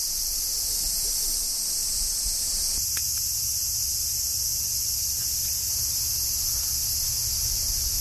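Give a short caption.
Cicada chorus: a steady, high-pitched, unbroken hiss.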